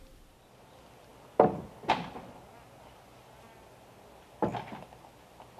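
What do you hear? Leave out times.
Songbirds chirping, with scattered sharp knocks of log rafters being handled and set on a timber frame.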